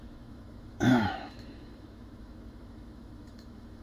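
A man's short wordless vocal sound, falling in pitch, about a second in, over quiet room tone. A couple of faint computer mouse clicks come near the end.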